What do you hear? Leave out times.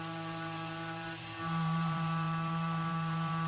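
CNC mill spindle driving a quarter-inch two-flute end mill through aluminum, a steady pitched whine of the cut.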